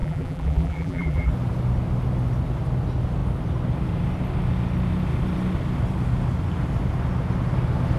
Xikou, Tamsui Dist., New Taipei City - Grove
Grove, Bird calls, Sound of the waves
Zoom H2n MS+XY